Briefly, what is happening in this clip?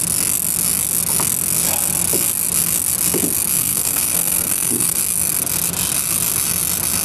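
Fishing reel being cranked slowly to bring up line with something hooked on it, a steady mechanical whir with a few faint short squeaks.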